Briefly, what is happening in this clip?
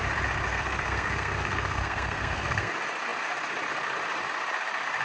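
PACCAR MX-11 diesel engine of a Peterbilt 579 day cab idling steadily.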